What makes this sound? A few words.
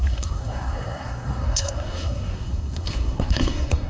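rooster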